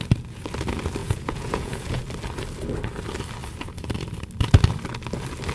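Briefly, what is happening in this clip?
Hands squeezing and crumbling loose powdered gym chalk and packing it back into balls: a continuous crunchy crackle with many sharp crisp crunches, easing off briefly a couple of times.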